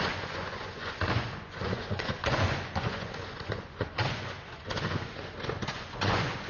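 High-voltage arcing and explosions at a failing electrical substation: an irregular series of sharp, loud bangs, about ten of them, as capacitors release their stored energy. A steady low hum runs underneath.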